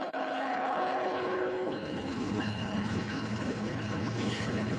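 Norfolk Southern diesel locomotive's horn sounding a long steady blast that cuts off about two seconds in. It is followed by the low drone of the locomotive's engine and the rumble of its wheels as it passes close by.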